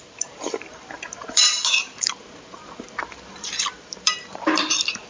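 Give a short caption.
Close-miked chewing and mouth sounds of a person eating from a bowl: a run of short wet clicks and smacks, with a few louder bursts, and now and then a metal spoon tapping the ceramic bowl.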